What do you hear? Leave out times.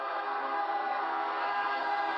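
Air horn of a CSX GE ES40DC diesel locomotive leading an intermodal freight train, sounding four blasts.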